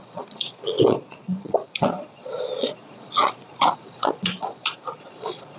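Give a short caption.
A person eating by hand, close to a lapel microphone: chewing rice and biting raw green chillies, heard as a fast, irregular run of wet mouth clicks and smacks.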